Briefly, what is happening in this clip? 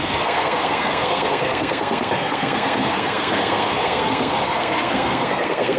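JR Freight EF210 electric locomotive and its long rake of container wagons passing close by.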